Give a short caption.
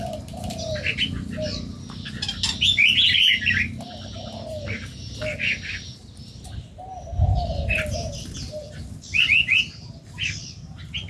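Caged birds calling: red-whiskered bulbuls giving short chirpy calls over a run of repeated lower cooing notes from doves, with wings flapping now and then.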